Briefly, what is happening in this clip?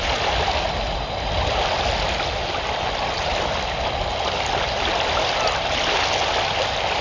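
Steady wind buffeting the microphone, with small estuary waves lapping at the shingle shore as a continuous hiss.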